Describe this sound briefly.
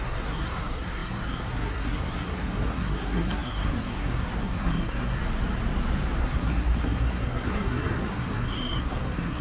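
Steady street traffic noise: a low rumble of passing vehicles.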